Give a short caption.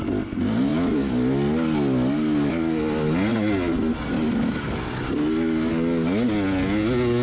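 Two-stroke 300 cc dirt bike engine, a 2018 TX300 with a Keihin carburettor, revving up and down repeatedly as it is ridden hard through the gears.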